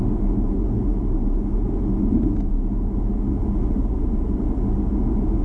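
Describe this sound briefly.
Steady low rumble of a car driving at road speed: engine and tyre noise heard from inside the cabin.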